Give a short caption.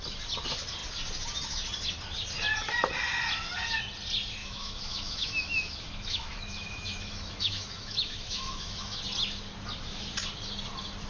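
Dense light crackling and rustling.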